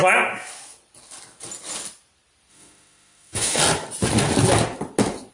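A brief vocal sound at the start, then about two seconds of rustling and knocking as welding cables and their plastic packaging are handled.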